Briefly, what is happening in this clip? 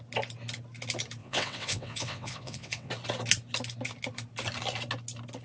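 9mm cartridges being pushed one after another into a new 33-round Glock extended magazine with a magazine speed loader: a run of short, irregular plastic-and-metal clicks and rattles.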